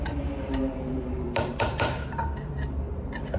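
Hammer striking a punch set in a Suzuki Samurai transmission case: three sharp, ringing metallic strikes in quick succession about one and a half seconds in, with a few lighter taps before and after.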